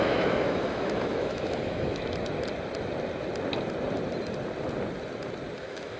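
Wind rushing over the microphone of a camera mounted on a moving bicycle, with tyre noise on asphalt and a few faint ticks, easing slightly toward the end.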